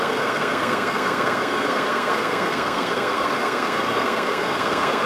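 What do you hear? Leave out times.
Lodge and Shipley engine lathe running steadily with a constant tone, its cutting tool facing off the shoulder of a high-carbon steel bolt blank.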